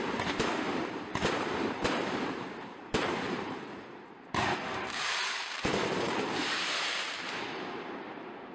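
A Hallmark 'Power House' 200-shot fireworks cake firing its last shots: about six sharp reports roughly a second apart, then a dense crackling haze from the bursting stars that fades away near the end.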